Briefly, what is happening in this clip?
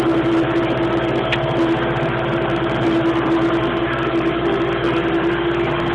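Same Dorado tractor's diesel engine running steadily under load while pulling a plough, its note shifting slightly a couple of times.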